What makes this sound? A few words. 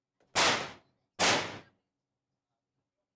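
gun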